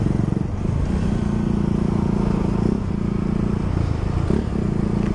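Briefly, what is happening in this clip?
A 150 cc motorcycle engine running under way, its pitch stepping up and down with throttle and gear changes.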